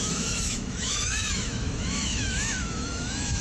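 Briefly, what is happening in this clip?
Five-inch FPV quadcopter's brushless motors (HGLRC 2207.5, 1900KV) whining, the pitch swooping up and down again and again as the throttle changes through the manoeuvres.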